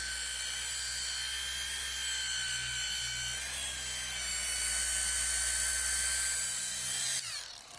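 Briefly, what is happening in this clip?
Small cordless polisher buffing a carbon fiber mirror cover with a white pad.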